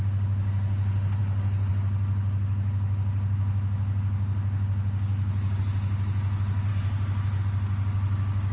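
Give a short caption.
Diesel locomotive engine running with a steady low drone, growing slightly louder as the locomotive approaches at slow speed.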